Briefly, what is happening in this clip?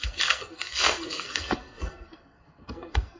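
Crinkling and tearing of a card box's plastic wrapping, with clicks of cardboard and cards being handled.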